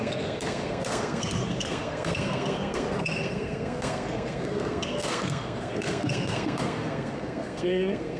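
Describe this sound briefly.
Badminton play on a gym court: frequent sharp racket-on-shuttlecock hits and short high squeaks of court shoes on the sports floor, over a steady murmur of voices and play from other courts in a large hall.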